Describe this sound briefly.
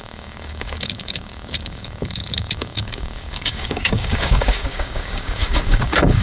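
Scattered clicks, taps and light rattles of small plastic instrument-cluster parts being handled.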